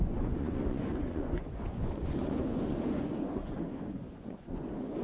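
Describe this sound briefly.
Wind buffeting the microphone of a moving snowboarder, mixed with the snowboard sliding and scraping over snow.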